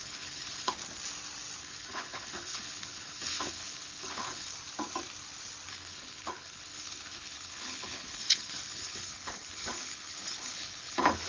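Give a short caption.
Chicken wings sizzling on a gas grill over open flame, with metal tongs clicking and scraping on the grate as the wings are picked up and set down again.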